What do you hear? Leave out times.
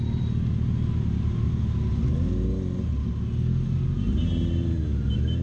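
Inline-four sportbike engines, a Honda CBR650R and a Suzuki Hayabusa, idling in slow traffic and blipped several times, each rev rising and dropping quickly back to idle.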